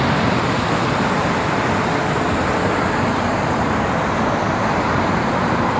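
Steady road traffic noise: cars driving on the surrounding city streets.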